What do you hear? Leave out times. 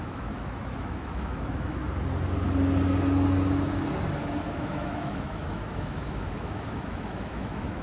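Road traffic on a busy city street: motor vehicles driving past one after another, a low rumble that swells as each passes and fades.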